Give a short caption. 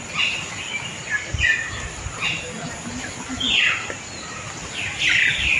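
Birds chirping in short high calls.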